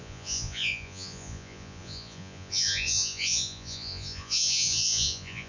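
Bird chirping: short high chirps in three brief clusters, some sliding down in pitch.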